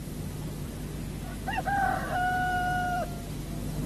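A rooster crowing once, faintly, about two seconds in: a short rising note, then a long held one that stops abruptly.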